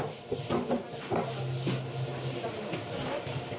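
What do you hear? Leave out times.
Wet fish and tools knocking and slapping on a cutting board as a large red grouper is cleaned: a cluster of sharp knocks.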